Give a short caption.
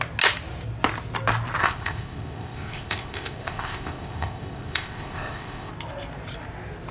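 Ryobi 7.2 V cordless drill being handled, with a few sharp clicks.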